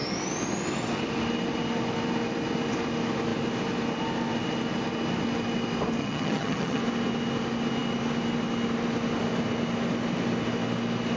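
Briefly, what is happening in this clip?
Makino A51NX horizontal machining centre milling the slots of a Picatinny rail on a firearm receiver.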